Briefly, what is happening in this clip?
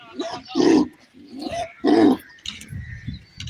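Cattle calling.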